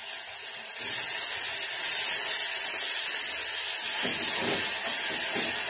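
Chopped tomatoes sizzling loudly in hot oil with frying onions as they go into the pan. The sizzle grows louder about a second in.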